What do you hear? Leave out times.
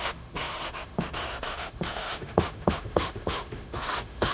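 Felt-tip marker writing on a paper flip-chart pad: a quiet run of short, quick scratching strokes with brief pauses between words.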